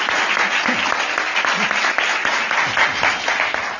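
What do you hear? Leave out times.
Audience applauding.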